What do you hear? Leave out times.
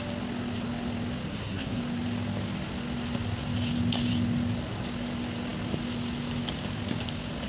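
Flat floor-sweeper mop with a dry cloth pushed back and forth over a tile floor, its plastic head giving scattered light clicks and knocks against the tiles, over a steady low hum.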